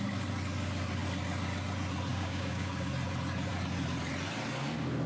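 Swapped-in BMW M3 inline-six in an E30 idling steadily. It is running again now that its fuel pump has power, after a corroded, broken fuse was replaced. Its note changes and rises near the end as it is revved.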